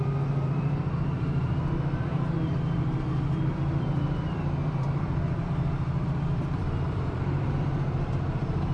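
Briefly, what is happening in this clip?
Deutz-Fahr 6185 TTV tractor's six-cylinder engine running steadily, heard from inside the cab, with faint whining tones that drift slowly upward in pitch.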